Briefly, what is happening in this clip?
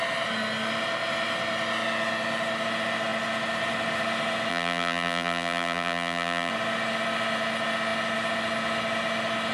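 John Deere 9470R articulated four-wheel-drive tractor's six-cylinder diesel engine running steadily.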